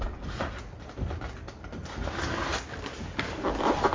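A cardboard box being cut open with a box cutter: irregular scraping strokes and clicks, busiest in the second half.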